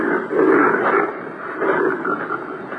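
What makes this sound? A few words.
impala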